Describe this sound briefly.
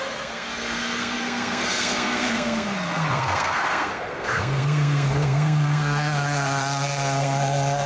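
Hillclimb race cars going up the course one after another, engines revving hard with the pitch climbing and dropping at each gear change.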